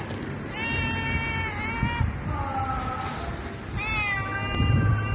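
Tabby-and-white cat meowing: four drawn-out meows, the third one lower in pitch. Low rumbling thumps come in near the end, louder than the meows.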